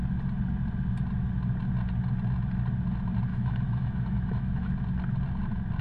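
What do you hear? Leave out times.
Comco Ikarus C42B ultralight's propeller engine running steadily, heard from inside the cockpit.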